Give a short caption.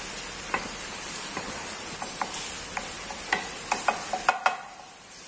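Butter melting and sizzling in a pan, with a wooden spatula knocking and scraping against the pan as it is stirred.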